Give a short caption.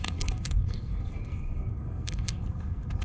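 Magpies calling.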